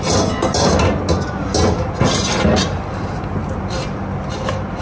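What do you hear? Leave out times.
Scattered clinks and knocks of a stainless-steel wire skimmer against a stainless pot and bowl as cooked sour cherries are scooped out of jam syrup.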